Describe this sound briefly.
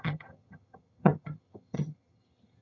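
Hand work with small wooden handle blanks and a steel bayonet hilt on a concrete surface: scattered short knocks, taps and brief scrapes as the pieces are set down, moved and picked up. A faint steady hum lies underneath.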